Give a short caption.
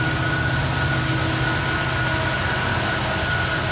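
Freight train rolling past with a diesel locomotive working: a steady low engine drone under a steady high-pitched tone.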